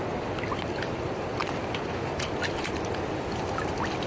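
A muskrat being pulled out of a wire-mesh colony trap lying in water: faint wet handling sounds and a few light clicks from the wire, over a low, steady trickle of water.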